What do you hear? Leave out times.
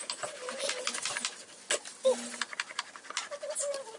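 Cassava roots being grated by hand on metal graters: quick, irregular rasping strokes from two graters at once.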